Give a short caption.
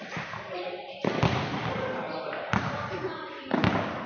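A basketball being dribbled on a concrete court.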